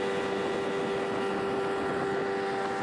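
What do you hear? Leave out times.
2010 18 hp Tohatsu two-stroke outboard motor running steadily at speed, one unchanging engine pitch over the rush of water from the wake.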